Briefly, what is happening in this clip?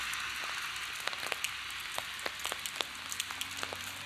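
Heavy rain falling steadily.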